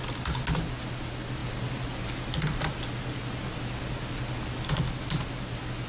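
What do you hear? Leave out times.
Computer keyboard typing in short bursts of a few keystrokes, with pauses between the bursts.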